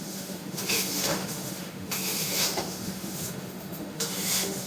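Kitchen work at a counter: scattered clinks, taps and scrapes of utensils handled by hand, over a steady low hum.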